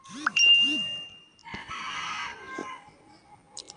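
A single high ding, a short rising chirp that settles into a steady tone ringing for about a second, followed by fainter, hoarser background sounds.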